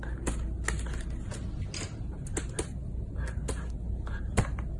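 A puppy's paws pressing and tapping a laptop keyboard: irregular key clicks, with one louder tap near the end.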